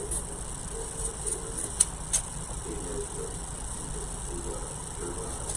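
Steady low background hum with a couple of faint clicks from small wooden craft pieces being handled, about two seconds in.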